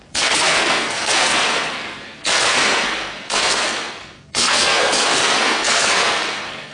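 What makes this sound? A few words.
gunshot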